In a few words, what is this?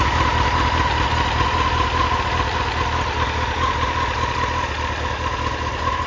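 motorcycle engine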